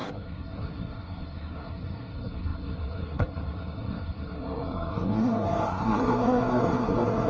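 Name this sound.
catcher's mitt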